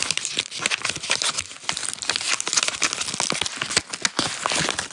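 Paper or cardboard packaging with clear tape being torn open and handled: a dense run of crackling, crinkling and sharp clicks.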